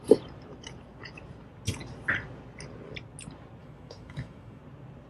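A few faint, short clicks and soft taps of a metal fork against an open sardine tin, with quiet chewing between them.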